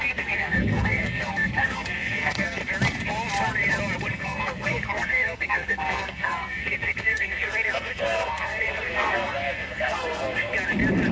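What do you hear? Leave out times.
Indistinct voices, with no clear words, run throughout, and low gusts of wind buffet the microphone several times.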